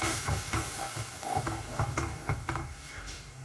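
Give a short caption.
Hot tomato sauce sizzling and hissing in a granite-coated pot just after a small glass of water is poured in.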